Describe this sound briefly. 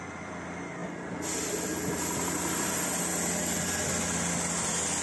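South Western Railway two-car diesel multiple unit approaching and running past on the near track without stopping.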